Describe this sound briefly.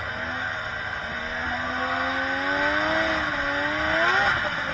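Snowmobile engine running under throttle while riding.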